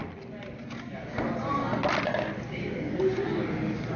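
Clear plastic clamshell salad container being handled, giving a couple of sharp plastic clicks; the louder one comes about two seconds in. A voice talks in the background.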